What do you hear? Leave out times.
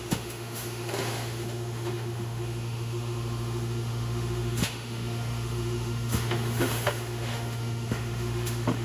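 Steady low hum of running factory machinery, with scattered sharp clicks and knocks.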